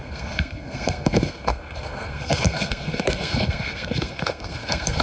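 A cat's paws scampering about in play, making a string of irregular taps and thumps on the floor, the loudest about three seconds in.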